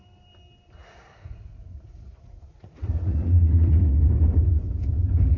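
Seibu 2000 series electric train running, heard from inside the car above its under-floor equipment: a quieter rumble with faint steady whines, then a sudden much louder, deep rumble about two and a half seconds in that holds to the end.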